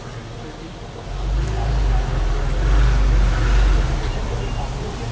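A road vehicle passing by: a low rumble that swells about a second in, peaks midway and fades toward the end.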